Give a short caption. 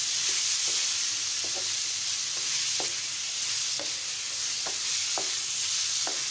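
Marinated mutton liver, kidney and heart pieces dropping into hot cooking oil and frying.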